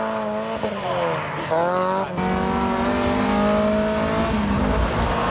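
Drift car engines at high revs. The first engine's pitch drops and then climbs sharply about one and a half seconds in. An abrupt cut leads to another car's engine held at steady high revs, heard from inside the car.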